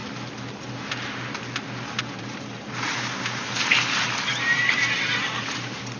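Horses galloping and whinnying in the anime's soundtrack, played back very faintly, with a rushing noise that grows louder about halfway through.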